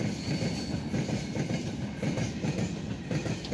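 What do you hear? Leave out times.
Open-top freight gondola wagons rolling past at close range: a loud, steady clatter of wheels over rail joints.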